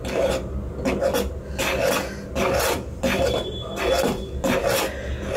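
Metal spoon scraping and stirring thick banana and jaggery payasam around a stainless steel pot, in a steady rhythm of about two strokes a second.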